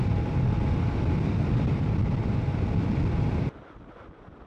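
Wind rushing over the microphone with the BMW K1200RS motorcycle running beneath it, while the bike is being ridden at speed. About three and a half seconds in it cuts off abruptly, leaving a much quieter hiss.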